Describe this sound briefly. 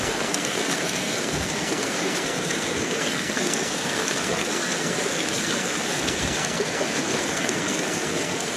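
Shallow, rocky stream running fast over stones close by: a steady noise of flowing and splashing water.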